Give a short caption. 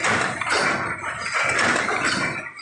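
Paper cup forming machine running, a rapid, uneven clatter of quick mechanical knocks as its rotary turret indexes and the forming stations stamp.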